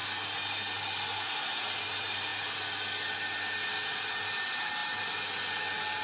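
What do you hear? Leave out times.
CNC router spindle running steadily as its thin bit carves a foam block turning on the rotary axis: a constant high whine over a low hum and cutting hiss.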